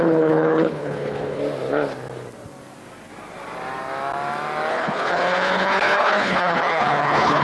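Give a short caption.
Rally car engines at full throttle, several cars one after another.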